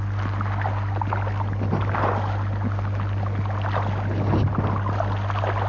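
Fish splashing at the water surface as they take thrown food, irregular splashes and slurps scattered through, over a steady low electrical hum.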